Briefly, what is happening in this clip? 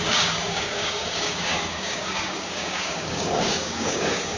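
Snack flavoring machine's rotating stainless-steel drum running, with a steady motor hum and the continuous rustling hiss of fried snack pieces tumbling inside.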